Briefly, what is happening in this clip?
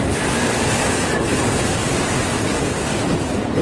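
Freight train of autorack cars rolling past close by: steady rumble of steel wheels on rail, with rhythmic clicking over the rail joints.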